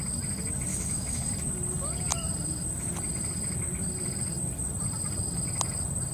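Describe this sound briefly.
Insects calling.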